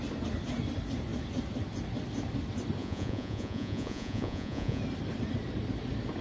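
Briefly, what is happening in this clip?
Narrow-gauge passenger coaches of a steam train rumbling past on the track as the train pulls away.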